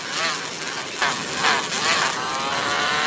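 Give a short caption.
Small DC motor of a miniature model tractor whirring as it drives a belt-powered toy grinding wheel.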